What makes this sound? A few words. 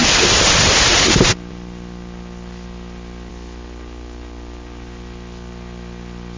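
electrical hum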